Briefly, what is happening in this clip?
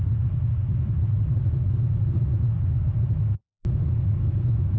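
Steady low rumble of a cruise ship's engines heard from a distance.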